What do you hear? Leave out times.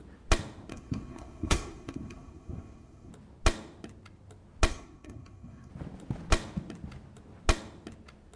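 Staple gun firing staples through the canvas into the wooden stretcher bars.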